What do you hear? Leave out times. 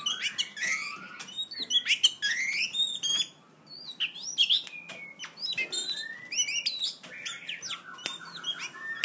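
Oriental magpie-robin singing a fast, varied run of whistled notes, pitch glides and sharp clicking chips.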